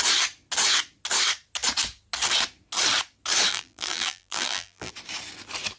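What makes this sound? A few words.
sandpaper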